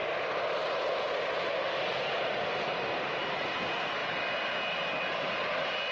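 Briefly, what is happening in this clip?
F-35B Lightning II's single jet engine running as the jet flies low and slowly: a loud, steady jet noise with a faint high whine in it.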